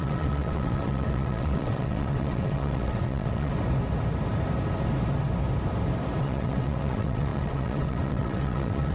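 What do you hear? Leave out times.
Helicopter engine and rotor running steadily, heard from inside the cabin: a loud, even drone with a few steady whining tones above it.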